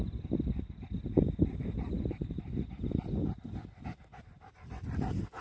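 German Shepherd dog panting hard with its mouth open, worked up from herding cattle.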